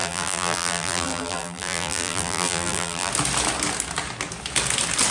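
Thin clear plastic packaging bags crinkling and crackling as they are handled and pulled apart: a dense run of small crackles with a short lull a little past a second in.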